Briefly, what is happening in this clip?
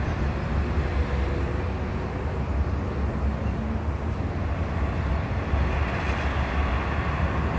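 Street traffic: a steady low rumble.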